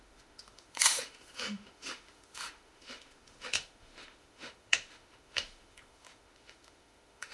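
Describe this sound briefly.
A person biting and chewing crunchy food, with scattered sharp crunches and clicks.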